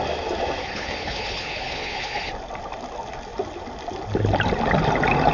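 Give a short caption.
Underwater bubbling from a scuba diver's regulator.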